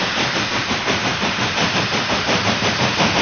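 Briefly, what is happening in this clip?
Baldwin K36 2-8-2 narrow-gauge steam locomotive working upgrade, a fast, steady beat of exhaust chuffs with hissing steam.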